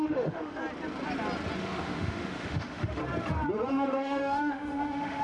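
A person's voice holding long, drawn-out notes, sliding in pitch between them.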